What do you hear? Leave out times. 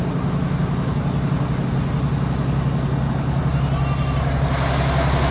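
Inside a Class 156 diesel multiple unit at speed: the steady drone of its underfloor Cummins diesel engine with wheel-on-rail noise, the engine note shifting a couple of times.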